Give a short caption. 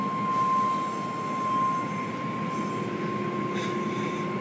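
Automatic tunnel car wash machinery running: a steady mechanical rumble from the cloth curtains, brushes and sprays working over a car.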